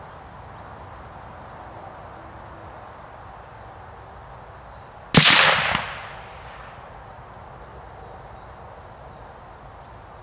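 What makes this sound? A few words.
rifle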